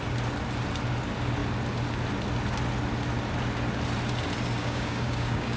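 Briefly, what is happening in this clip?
Char-Griller Gravity 980 gravity-fed charcoal smoker running with its lid open: a steady low hum from its fan under an even hiss, with faint scattered crackles.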